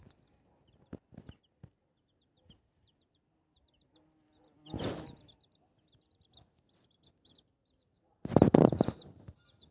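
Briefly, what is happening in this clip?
Young chicks peeping in quick, high, repeated cheeps while the mother hen clucks softly.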